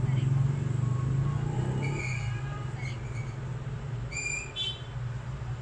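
A steady low mechanical hum, with a few short high-pitched beeps in the middle, the last a quick run of rising steps.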